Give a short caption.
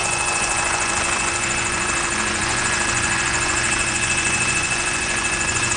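Large electric RC scale model helicopter of a Bell 206 Jet Ranger flying low: the electric drive gives a steady even whine, under the rapid rotor-blade beat.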